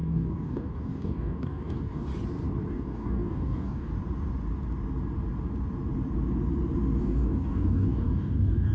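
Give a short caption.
Cabin noise of a Boeing 737-800's CFM56-7B turbofan engines.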